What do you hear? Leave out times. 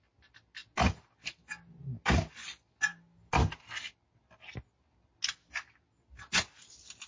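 Manual clamshell post hole digger jabbed again and again into hard, bone-dry ground.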